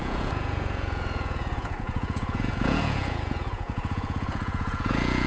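Jawa motorcycle's single-cylinder engine running while riding, its pulsing beat changing about four and a half seconds in to a steadier, lower note as the bike slows.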